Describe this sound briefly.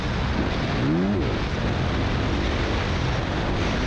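Dirt bike engine heard from a camera on the bike, revving up and down again and again as the throttle is worked through the trail's turns.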